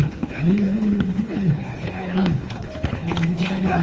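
A man's voice talking close by, almost without a break, over scattered knocks and footsteps from players running and a basketball bouncing on the asphalt court.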